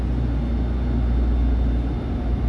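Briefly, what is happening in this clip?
Interior sound of a SEPTA Route 101 trolley car in motion: a steady low rumble from its running gear and wheels on the rails, with faint steady high tones above it.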